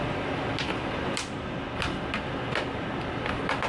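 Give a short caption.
Plastic retaining tabs of a Lenovo ThinkPad T470's front LCD bezel snapping loose as a pry tool works along the bezel edge: about a dozen sharp, irregular clicks.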